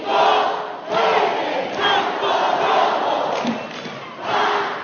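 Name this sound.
cheerleaders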